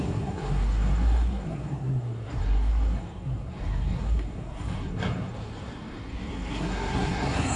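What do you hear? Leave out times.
Volvo WXLL garbage truck's diesel engine running while the side-loader's hydraulic packer cycles through the hopper.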